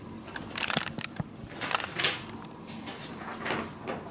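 Sheets of paper on a clipboard rustling in several short bursts as they are handled.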